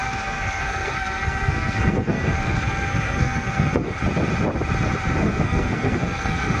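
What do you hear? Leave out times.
Electric variable-speed buffer running steadily with a constant-pitch motor whine as its pad is held against a fiberglass sailboat hull, cutting oxidized gel coat with heavy cutting compound.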